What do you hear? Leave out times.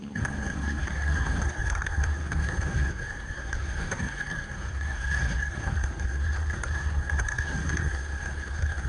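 Electric mobility scooter driving through tall grass and weeds: its motor's steady whine under a low rumble, with plants crackling and brushing against the scooter.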